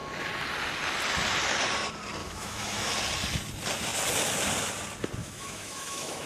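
Ski edges carving on hard-packed snow, scraping and hissing in three long surges as the racer turns through the giant slalom gates. The sound cuts off abruptly near the end.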